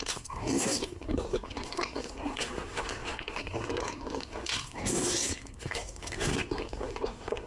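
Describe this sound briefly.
Close-miked chewing of spicy tteokbokki and sauce-coated fried snacks: a steady run of wet chewing and crisp crunches, with several louder crunches spread through.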